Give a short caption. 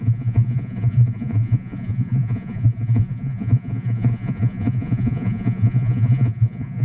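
Single-engine light aircraft's piston engine running steadily, heard from inside the cockpit on the landing approach.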